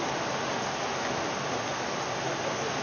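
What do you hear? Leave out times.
Steady rushing hiss of an indoor swimming-pool hall.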